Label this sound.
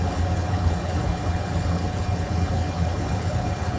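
rework station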